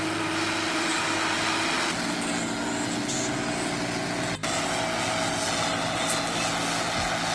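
Arbos 705 AL combine harvester running steadily at work, its engine and threshing machinery making a loud, even hum, with a brief dropout a little past halfway.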